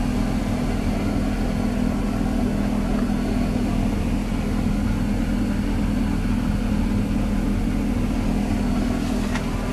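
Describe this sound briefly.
Steady rumble and low hum of a Caledonian Sleeper carriage heard from inside a compartment.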